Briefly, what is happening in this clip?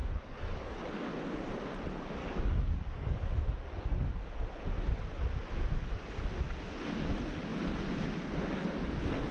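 Strong gusty wind buffeting the microphone over sea waves breaking and washing against shore rocks.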